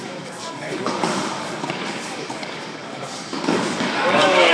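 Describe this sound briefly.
Tennis ball being struck by racquets and bouncing on an indoor hard court during a rally.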